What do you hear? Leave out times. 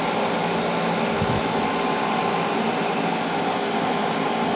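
Electric cooling fan running steadily: an even whir with a low steady hum under it.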